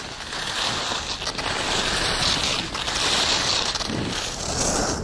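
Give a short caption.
Wind buffeting the action camera's microphone and Rossignol skis hissing and scraping over groomed snow on a fast descent.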